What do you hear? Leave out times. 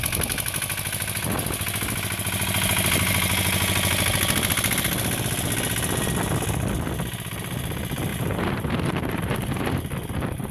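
Pasquali compact tractor's single-cylinder Lombardini LDA 100 diesel engine running steadily as the tractor drives past.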